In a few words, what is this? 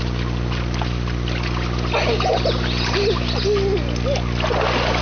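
water splashing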